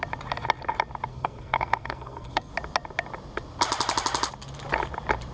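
Airsoft guns firing rapid strings of shots, with one dense full-auto burst lasting under a second about three and a half seconds in.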